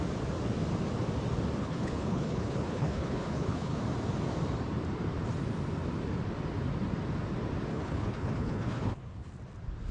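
Steady rushing of creek water, an even noise with no rhythm, which cuts off suddenly about eight and a half seconds in.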